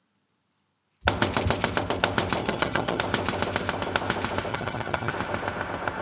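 A rapid run of sharp knocks, several a second, starting suddenly about a second in and slowly fading.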